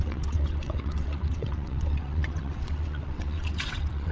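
Low steady rumble of wind on the microphone, with light scattered clicks and taps.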